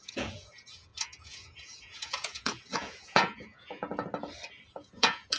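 Scattered clicks, clinks and knocks of plastic switch and socket pieces, wires and metal hand tools being handled and set down on a hard floor.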